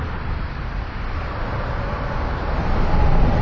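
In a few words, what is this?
rumble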